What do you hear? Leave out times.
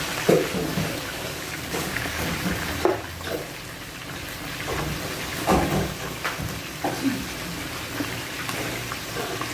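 Shrimp coated in cornstarch deep-frying in hot oil in a wok.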